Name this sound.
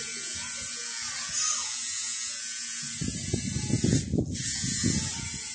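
tattoo machine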